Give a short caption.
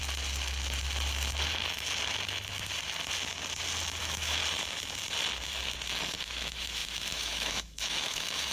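Stick-welding arc crackling steadily as a rod burns along a weld bead.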